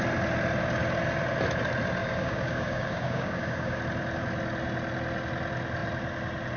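Massey Ferguson 5455 tractor's four-cylinder diesel engine running steadily under load while pulling a two-furrow reversible plough, slowly fading as the tractor draws away.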